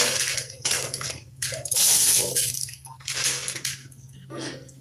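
Water at a rolling boil in a large pot with soaked rice just added, bubbling and popping in irregular bursts. A faint steady low hum runs underneath.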